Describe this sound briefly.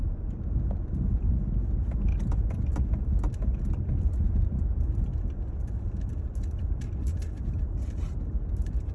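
Inside a car driving on snow-covered roads.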